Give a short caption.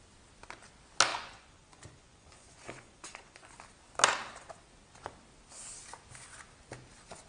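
Tarot and oracle cards being gathered up off a table and stacked by hand: faint scattered clicks, taps and slides.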